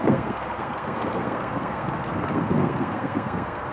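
Wind noise on the microphone with light rustling and scattered faint clicks. A short clunk about a third of a second in, as the pickup's driver door is unlatched and pulled open.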